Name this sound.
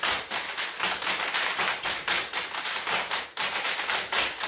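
tap dancing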